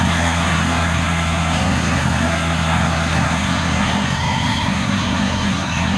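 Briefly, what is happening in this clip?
Bajaj Pulsar 220's single-cylinder engine revved up and held at high revs as the rear tyre spins in loose sand in a burnout.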